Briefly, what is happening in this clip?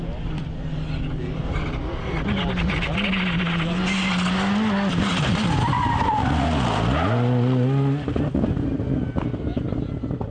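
Rally cars passing one after another at full throttle, among them a Renault Clio, an older BMW 3 Series and a Škoda Fabia, their engines rising in pitch through each gear with breaks at the gear changes. Tyres skid on the loose surface as they go by.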